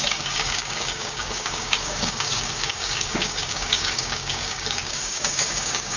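Chopped onions sizzling in hot oil in a steel kadhai: a steady hiss with many small crackles and pops as they fry.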